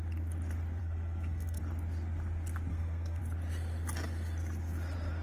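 A person chewing and crunching French fries, with scattered faint crunches, over a steady low hum that is the loudest sound.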